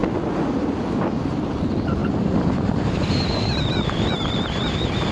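Wind buffeting a phone microphone held out of a moving car's window, over the car's road and engine rumble. A thin, wavering high whistle joins about three seconds in.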